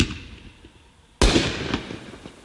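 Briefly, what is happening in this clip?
Three ball shells fired from a mortar tube.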